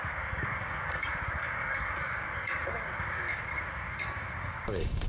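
Steady, muffled background noise with a few faint clicks, cut off abruptly near the end by a change to a clearer, louder recording.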